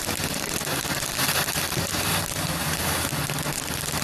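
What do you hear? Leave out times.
Black Cat Top Cat ground fountain firework burning.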